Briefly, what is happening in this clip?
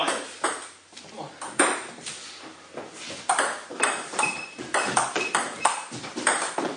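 Table tennis ball clicking off the bats and a Cornilleau 740 table in rallies, many separate sharp knocks, with voices talking at times.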